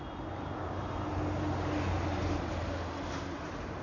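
Road traffic with a vehicle passing close by: a low engine hum swells to a peak about halfway through and fades, over steady traffic noise.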